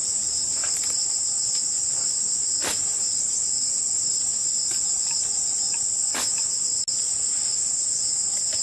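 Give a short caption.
Continuous high-pitched insect chorus, a steady even drone.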